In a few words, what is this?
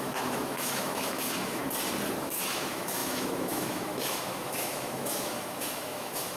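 footsteps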